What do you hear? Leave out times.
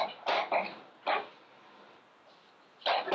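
Chalk on a blackboard as a word is written.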